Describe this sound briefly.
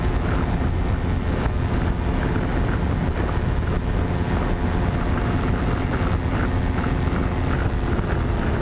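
Paramotor engine and propeller running steadily in flight, its pitch drifting up and down a little as the throttle changes, with wind buffeting the microphone.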